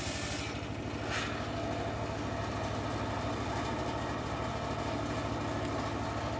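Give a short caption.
Engine-driven homemade circular saw bench running steadily, its blade ripping a wooden plank.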